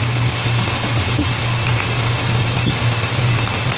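A small screwdriver turning the screws of a 3D-printed beadlock ring on an RC crawler wheel: a few separate light clicks and taps of metal on screw and plastic, over a steady low hum.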